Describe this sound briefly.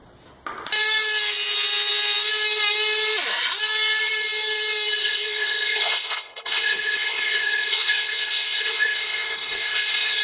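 Black & Decker corded jigsaw cutting a curved bracket out of a pine board, its motor running at a steady whine with the rasp of the blade.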